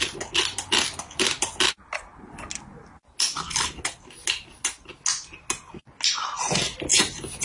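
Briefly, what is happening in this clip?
Close-up eating sounds of a man eating noodles and seafood.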